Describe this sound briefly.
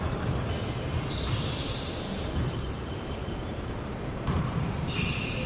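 Pickup basketball in a large gym: a ball bouncing on the hardwood court and sneakers giving several short, high squeaks, echoing in the hall.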